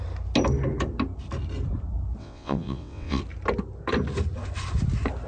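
Knocks and clicks of a new rear shock absorber being handled and guided into its mount beside the coil spring, its body bumping against the car's metal, the sharpest knock about half a second in, over a steady low rumble.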